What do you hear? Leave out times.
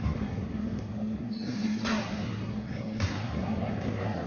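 A basketball bouncing now and then on a hardwood gym floor, sharp echoing thuds in a large hall, over indistinct players' voices and a steady low hum.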